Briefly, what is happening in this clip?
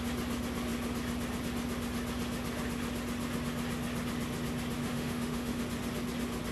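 Brastemp 14 kg top-load washing machine spinning its basket with an unbalanced load of rugs and floor cloths, running with a steady hum.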